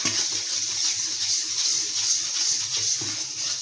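Butter-and-flour roux sizzling in a nonstick frying pan while a wooden spatula stirs it, a steady hiss with faint scraping.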